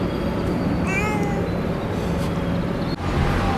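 Cat meowing once, a short call rising and then falling in pitch, about a second in. A steady low hum of street traffic takes over near the end.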